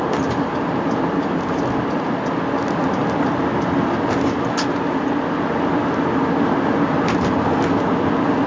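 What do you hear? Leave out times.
Steady road noise heard inside a car moving at highway speed: tyre and engine drone on a wet road, with scattered light ticks.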